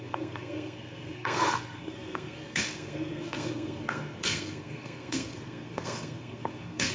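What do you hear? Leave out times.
Kitchen knife chopping an onion on a cutting board: irregular sharp knocks of the blade striking the board.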